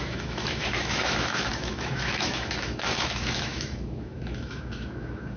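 Thin plastic bag of jerk seasoning crinkling and rustling as it is handled and seasoning is pinched out of it. The rustling fades out about three and a half seconds in.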